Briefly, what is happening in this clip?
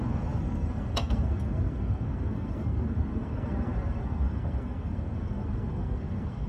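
Steady low rumble of street traffic.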